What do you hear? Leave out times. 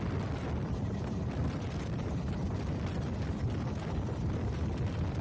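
Wind buffeting the microphone at an open window of a moving train, over the train's steady running rumble.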